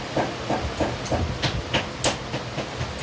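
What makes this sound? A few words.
handling noise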